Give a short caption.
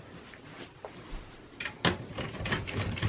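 A screwdriver tightening the screws of a CPU heatsink onto a computer motherboard: a run of small metal clicks, taps and knocks.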